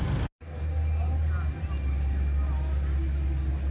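Open-air ambience: a steady low rumble with faint chatter of people in the background, cut off by a brief dropout just under half a second in.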